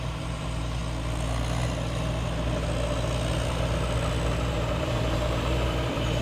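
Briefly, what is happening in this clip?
T. Charoen Kanchang 2017 tracked rice combine harvester running steadily as it cuts and threshes standing rice, its engine and machinery making a loud, even drone.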